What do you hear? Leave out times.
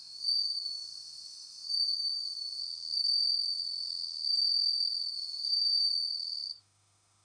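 Male suzumushi (Japanese bell cricket) stridulating with its wings raised.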